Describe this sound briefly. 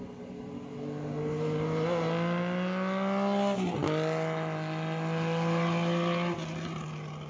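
A vehicle engine accelerating.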